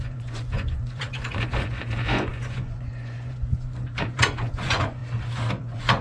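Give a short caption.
Intermittent metallic clanks, knocks and scrapes from handling a metal hitch-mounted generator carrier rack, over a steady low hum.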